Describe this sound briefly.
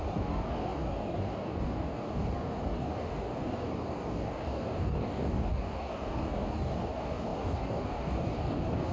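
Atlantic surf breaking on a flat sandy beach, a steady rush of waves, with wind buffeting the microphone in an uneven low rumble.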